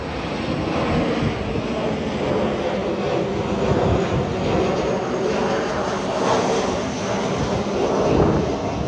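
Jet engines of a Boeing 737 airliner flying overhead on landing approach: a steady rumbling and hissing noise.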